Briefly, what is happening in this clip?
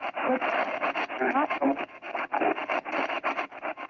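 AM/FM radio used as a spirit box, sweeping rapidly through the band.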